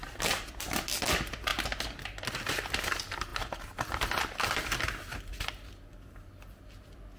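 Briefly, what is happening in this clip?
Crinkly plastic food packaging being handled and torn open, with irregular crackling and rustling.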